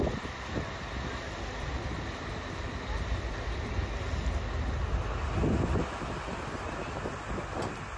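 Wind buffeting the microphone over the steady low rumble of a tour boat under way.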